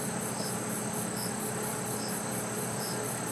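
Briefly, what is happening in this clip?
Chorus of singing insects.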